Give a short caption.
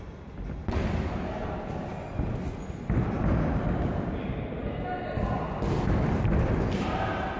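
Boxing sparring: dull thuds of gloved punches landing and footsteps shuffling and stamping on the ring canvas.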